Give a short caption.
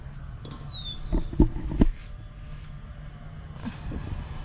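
Tomato leaves and stems rustling as cherry tomatoes are picked by hand from a caged plant, with a few sharp knocks.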